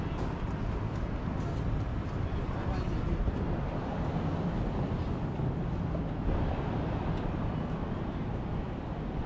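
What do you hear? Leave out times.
Busy city street ambience.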